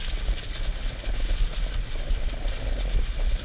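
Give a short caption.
Dogsled running fast over packed spring snow: the runners hiss and scrape while the sled rattles and rumbles, with a steady low buffeting of wind on the sled-mounted microphone.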